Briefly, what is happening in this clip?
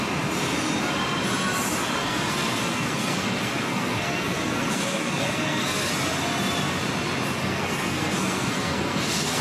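Steady, even rushing room noise with faint high whines over it and no speech.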